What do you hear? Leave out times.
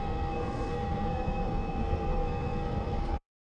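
Maruti Gypsy driving: a steady rumble of engine and road noise with a steady whine on top.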